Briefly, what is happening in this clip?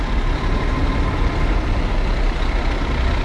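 Heavy diesel construction equipment running steadily, with wind buffeting the microphone into a constant low rumble.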